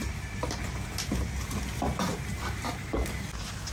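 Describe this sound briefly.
Hand-portioning of dough from a steel pot.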